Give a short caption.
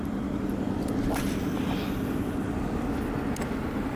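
A vehicle passing nearby.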